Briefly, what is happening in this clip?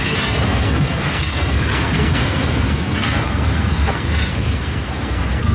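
Freight train of tank cars and covered hoppers rolling past: a steady rumble and clatter of wheels on rail joints.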